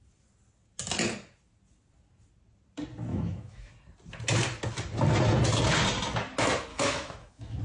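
Handling noise: a short rustle, then a longer stretch of rustling and clattering of things being moved about, with a few sharp knocks.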